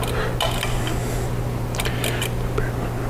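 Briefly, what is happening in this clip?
Light clicks and clinks of altar vessels being handled as the chalice is prepared with wine and water, about a dozen scattered taps.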